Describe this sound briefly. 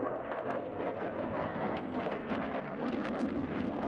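F-4EJ Phantom II's twin J79 turbojets passing overhead.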